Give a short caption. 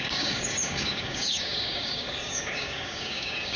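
Several songbirds chirping and singing, quick short calls overlapping one another.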